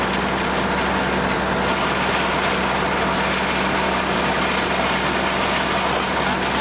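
Fire engine pumper running steadily while supplying water to its hose lines: a constant, unchanging engine drone with a low hum.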